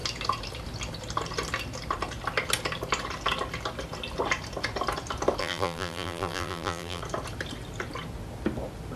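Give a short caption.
UV ink pouring from an upturned plastic bottle into a UV printer's ink tank.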